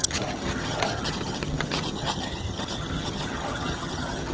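Pencil scratching faintly on paper in short strokes, with a couple of knocks from handling right at the start.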